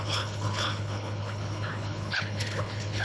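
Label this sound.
chukar partridge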